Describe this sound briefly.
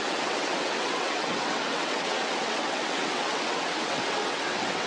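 Steady rushing of an indoor waterfall pouring into a diving pool.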